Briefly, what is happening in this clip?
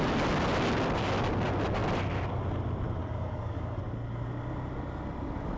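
Quad bike engine running at a steady cruising speed.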